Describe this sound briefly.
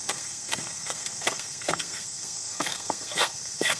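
Irregular scraping and knocking of digging in forest soil by hand, over a steady high-pitched drone of insects.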